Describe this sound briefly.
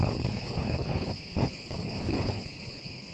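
A chorus of cicadas buzzing steadily in the pines, a high continuous drone.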